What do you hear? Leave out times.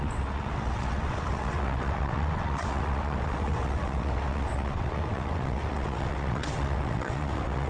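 Skateboard's urethane wheels rolling over a concrete bowl and ramps, a steady rumble.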